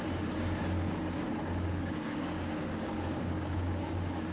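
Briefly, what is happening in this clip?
A passenger train running past briefly.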